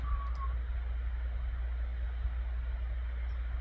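Steady low hum with faint background hiss on a video-call audio line, with a faint brief vocal sound in the first second.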